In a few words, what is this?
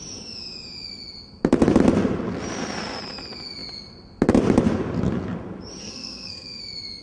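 fireworks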